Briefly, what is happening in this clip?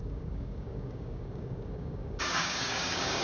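Automatic car wash machinery heard from inside the car's cabin: a steady low rumble while soap foam is sprayed over the windshield.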